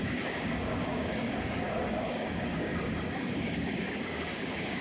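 Freight train's boxcars rolling past close by: a loud, steady noise of steel wheels running on the rails.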